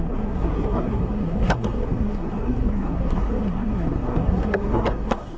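Steady road and engine rumble inside a moving vehicle's cab, with a few sharp clicks about two seconds in and again near the end. It cuts off suddenly just before the end.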